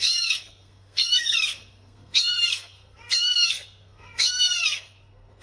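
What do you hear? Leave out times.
A very young grey tabby kitten crying.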